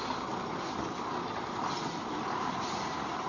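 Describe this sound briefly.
Heavy loaded lorries' diesel engines running and tyres rolling as the trucks creep past close by.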